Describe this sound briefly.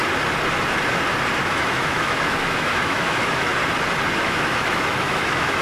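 Steady rushing cabin noise inside a Cessna Citation business jet in flight, made by air streaming past the fuselage and the turbofan engines, as the jet descends.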